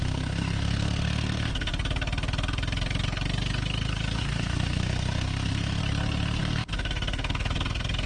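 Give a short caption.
Tractor engine running and revving.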